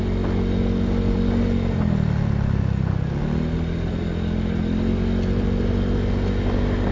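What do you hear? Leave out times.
Motorcycle engine running under way.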